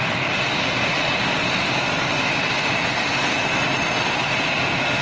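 Medical helicopter running on the ground with its rotor turning, a steady engine whine over rotor noise.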